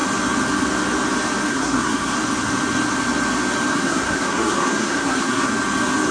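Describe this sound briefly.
Excel Dryer Hands On hand dryer running, a steady rush of air with a high motor whine.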